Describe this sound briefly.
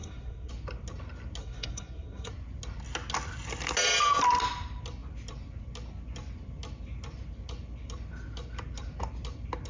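Eight-day cuckoo clock ticking steadily.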